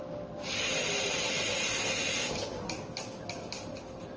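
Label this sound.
hiss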